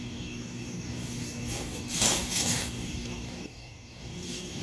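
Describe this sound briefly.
Steady evening chorus of crickets and other insects chirring, over a low steady hum.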